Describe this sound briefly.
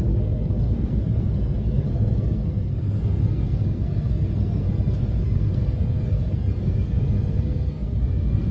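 Cabin noise inside an Embraer E175 regional jet descending on approach: a steady low rumble of airflow and the GE CF34 turbofan engines, with a faint steady engine whine above it.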